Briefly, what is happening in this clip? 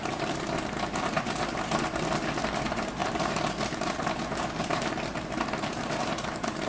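Theater concession popcorn machine running.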